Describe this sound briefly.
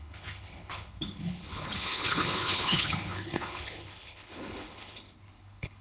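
Washbasin tap running.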